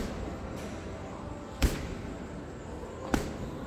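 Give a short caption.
Boxing gloves (Venum) punching solid, dense gym heavy bags.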